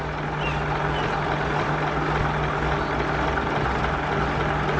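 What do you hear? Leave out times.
Birds singing and chirping.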